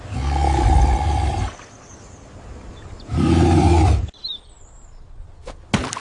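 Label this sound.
roar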